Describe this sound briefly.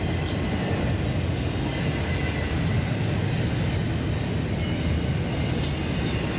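Double-stack intermodal freight cars rolling past close by: a steady, loud rumble of steel wheels on the rails.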